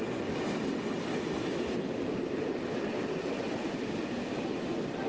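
Corail Intercités passenger coaches rolling past close by as the train pulls out of the station: a loud, steady rumble of steel wheels on the rails.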